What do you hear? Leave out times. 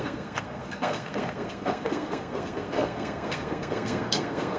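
Open-air restaurant ambience.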